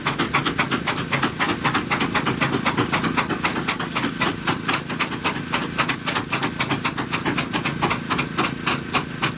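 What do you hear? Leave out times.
Several steam traction engines working hard under a heavy haulage load of about 90 tons, their exhausts chuffing in a rapid, steady rhythm of beats with hissing steam throughout.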